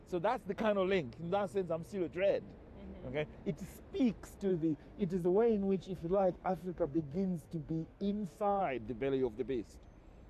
Brixton Market, London Borough of Lambeth, London, UK - Dread in the belly of the beast…
We are walking down Coldharbour Lane and across Brixton Market with the writer George Shire. He takes photographs. I fixed a bin-aural mic on his shirt… capturing his descriptions, memories and thoughts… an audio-walk through Brixton and its histories, the up-rise of black culture in the UK…
the recording is part of the NO-GO-Zones audio radio project and its collection:
13 March